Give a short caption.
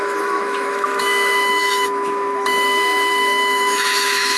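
Proxxon PD250/E mini lathe running with a steady motor whine while turning a steel rebar shaft.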